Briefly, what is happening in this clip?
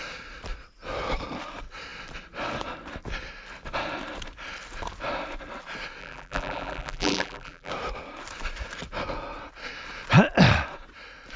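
An orienteering runner breathing hard in a steady rhythm while running, each breath a short rush.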